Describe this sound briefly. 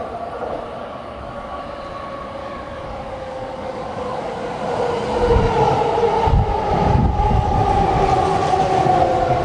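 E231-series electric commuter train pulling into the station.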